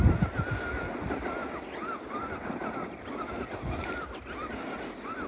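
Traxxas Rustler RC truck tearing across loose gravel: a loud burst of spinning tires and spraying gravel at the start, then the electric motor's thin whine wavering up and down with the throttle as the truck drives off.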